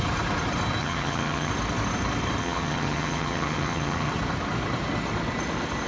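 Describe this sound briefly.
Iveco Stralis AS440S42 truck's six-cylinder diesel engine idling steadily.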